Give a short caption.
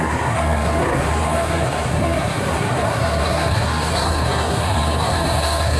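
Diesel engine of a Hitachi crawler excavator running steadily under load as it digs and loads earth, with a dump truck alongside.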